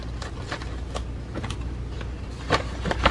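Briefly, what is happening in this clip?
Paper banknotes being counted and handled by hand: a scattered series of crisp flicks and clicks.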